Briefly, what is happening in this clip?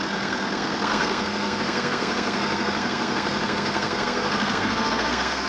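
Truck engine sound running with a knocking idle.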